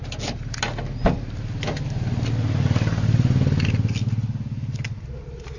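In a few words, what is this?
handling noise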